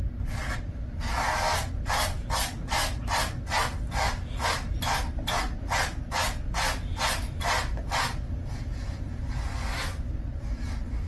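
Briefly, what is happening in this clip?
A pet grooming brush stroking through a Jindo dog's coat.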